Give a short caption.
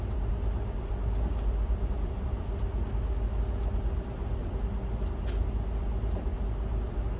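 Tractor-trailer truck driving at highway speed, heard from inside the cab: a steady low engine and road rumble, with a few faint clicks.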